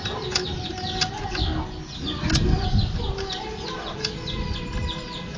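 Small birds chirping over and over, about three short falling chirps a second, over a low rumble with a few sharp clicks.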